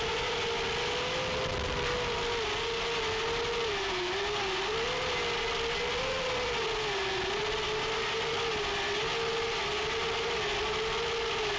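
FPV racing quadcopter's motors whining, the pitch rising and falling continually with the throttle, over a steady hiss.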